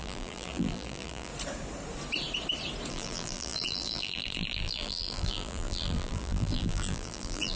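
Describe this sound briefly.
Songbirds singing: three quick trilled phrases of rapidly repeated high notes, with scattered short chirps between them.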